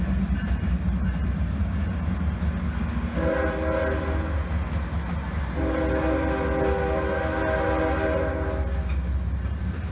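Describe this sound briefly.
Freight cars of a moving CSX train rolling past with a steady rumble and wheel clatter, fading slowly as the train draws away.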